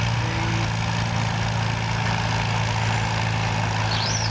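Farmall tractor engine running steadily under load as it pulls a weight-transfer sled: an even, low drone that holds the same pitch throughout.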